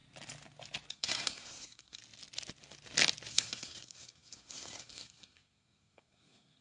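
Plastic packaging crinkling and tearing as a box is unwrapped, in irregular crackly bursts for about five seconds, loudest near the middle, followed by a few faint clicks.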